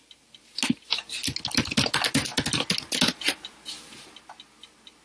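Typing on a computer keyboard: a quick run of keystrokes starting about half a second in and lasting under three seconds.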